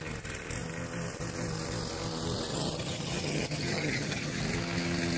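Briggs & Stratton single-cylinder engine on a walk-behind rotary lawn mower, running steadily under load while cutting grass.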